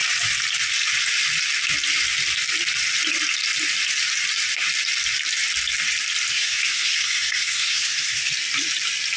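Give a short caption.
Nargisi kofte, minced-meat balls wrapped around eggs, frying in hot oil on a medium flame: a steady sizzle with scattered small crackles and pops, easing a little over time.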